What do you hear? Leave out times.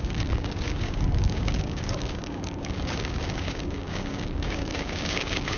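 Resealable plastic bag crinkling and rustling as hands rummage through it, a dense irregular crackle that lasts throughout, over a low steady rumble.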